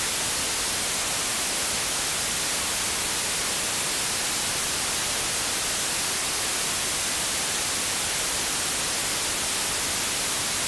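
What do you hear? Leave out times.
Loud, steady static hiss, brighter toward the high end, with no change and no other sound standing out above it.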